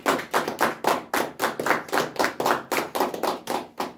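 One man clapping his hands at a steady pace, about four claps a second, stopping just before the end.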